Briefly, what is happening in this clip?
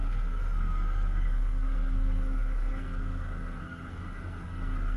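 Heavy diesel engines of a Hyundai hydraulic excavator and a Bell articulated dump truck running steadily while the excavator loads clay into the truck, the engine note rising and falling with the digging and swinging.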